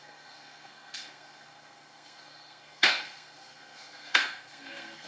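Small tools and parts being handled on a workbench: a few light clicks, then two sharp knocks a little over a second apart, the loudest sounds here.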